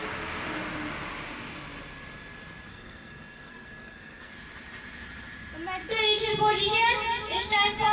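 Low background noise with a faint steady whine for several seconds. About five and a half seconds in, a group of children's voices start a prayer in unison, loud.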